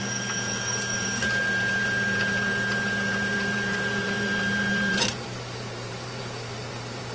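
Stepper motors of a RepStrap 3D printer driving the extruder carriage and print bed: a steady whine of several tones that shifts in pitch about a second in and cuts off suddenly about four and a half seconds in. A low steady hum runs underneath.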